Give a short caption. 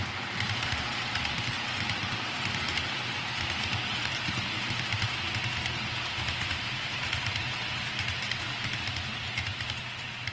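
HO-scale model freight cars rolling past on the layout's track.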